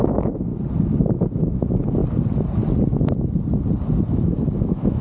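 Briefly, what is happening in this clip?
Wind buffeting the camera microphone in irregular gusts over the steady low rumble of a truck driving slowly.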